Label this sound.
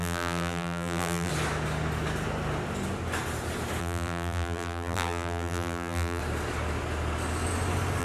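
diesel engine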